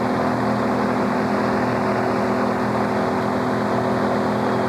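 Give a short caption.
Stock car V8 engines running at speed in a steady, loud drone.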